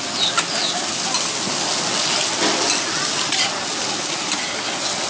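Eggs sizzling in oil on a flat-top griddle, with sharp clicks and scrapes of a metal spatula against the plate as the eggs are flipped.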